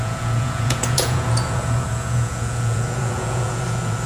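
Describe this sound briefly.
Hand tapping of a threaded hole in a cast axle bearing hub: a tap and tap wrench are worked and handled.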